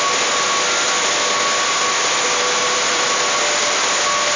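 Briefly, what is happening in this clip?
Small maize flour milling plant running: a loud, steady rushing drone of machinery and moving air, with faint whining tones that come and go.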